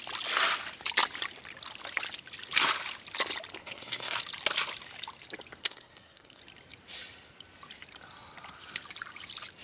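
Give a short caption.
Muddy water trickling and sloshing into a bamboo basket sunk in pond mud.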